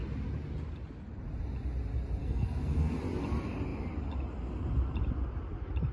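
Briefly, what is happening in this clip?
City road traffic: cars passing on the street alongside as a low, steady rumble.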